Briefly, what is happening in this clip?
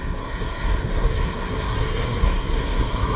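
Wind rushing over the microphone of a skydiver's camera while descending under an open parachute canopy. The rush is steady.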